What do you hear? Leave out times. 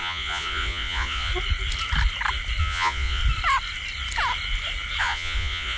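A chorus of field frogs calling at night.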